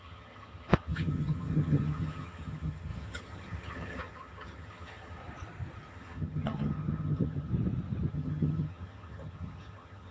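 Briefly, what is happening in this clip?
Waterside ambience.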